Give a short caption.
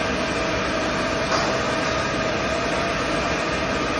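YC-2018DZ automatic hot-air duct welding machine running while it welds a PVC ventilation duct: a steady blower hiss with a constant whine.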